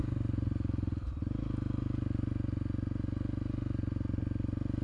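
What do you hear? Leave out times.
Enduro motorcycle engine running steadily while riding a rocky, sandy trail.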